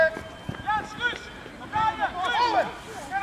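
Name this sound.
shouting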